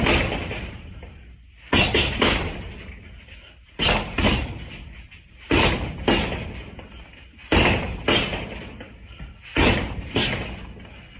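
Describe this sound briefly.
Boxing gloves striking the padded arms of a Body Action System spinning-bar trainer with hooks and uppercuts.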